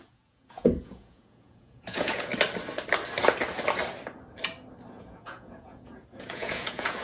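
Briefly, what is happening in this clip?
Paper flour sack rustling and crinkling as a cup scoops flour out of it and tips it into a ceramic mixing bowl.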